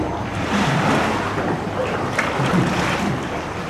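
Paddle strokes splashing and water sloshing around inflatable canoes inside a limestone sea cave, with a few sharper splashes.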